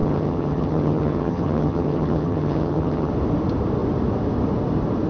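Steady cabin noise of an airliner in flight, the even drone of engines and rushing air heard from inside the cabin, with a brief click near the end.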